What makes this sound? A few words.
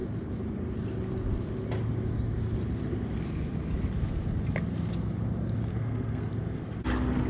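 boat motor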